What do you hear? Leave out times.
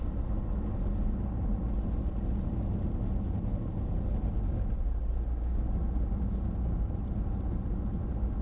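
Car driving along with a steady low road and engine rumble that holds even throughout.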